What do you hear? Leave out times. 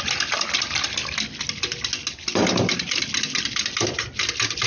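A fork beating a thin gram-flour and curd batter in a ceramic bowl.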